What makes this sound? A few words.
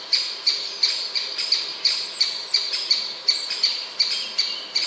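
bird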